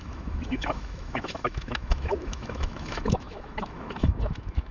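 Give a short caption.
Scattered small clicks and taps of hands and a tool working at a classic Mini's rear light cluster, fastening its small nuts and screws through the rear panel.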